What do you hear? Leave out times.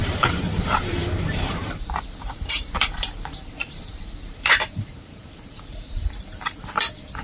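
A steady high drone of insects in the background.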